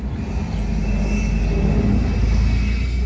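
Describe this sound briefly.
Outdoor ambience.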